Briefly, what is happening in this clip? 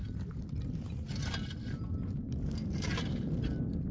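Irregular clinks and scrapes of hard objects being handled, about a dozen sharp strikes spread unevenly, over a steady low rumble.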